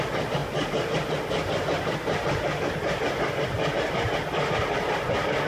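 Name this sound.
steam locomotive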